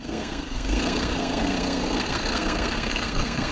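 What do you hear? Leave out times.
Enduro dirt bike engine running close up, its revs rising and falling unevenly.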